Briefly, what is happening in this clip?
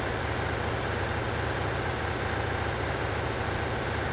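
Steady, unchanging machinery drone of a ship's engine room: a strong low hum with a fainter steady whine above it.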